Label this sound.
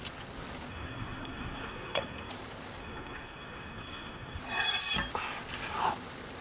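grater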